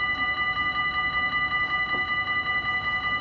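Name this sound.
crossing bell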